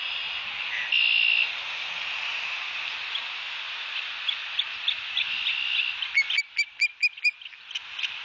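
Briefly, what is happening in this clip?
Osprey calling.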